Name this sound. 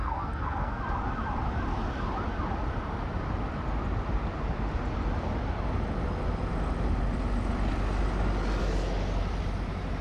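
police siren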